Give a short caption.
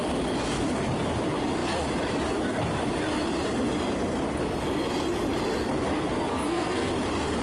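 Steady rumble and clatter of a freight train's autorack cars rolling past, steel wheels running on the rails.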